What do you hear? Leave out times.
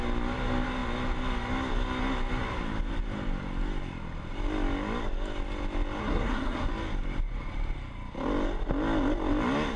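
Dirt bike engine running under way, its pitch rising and falling over and over with the throttle.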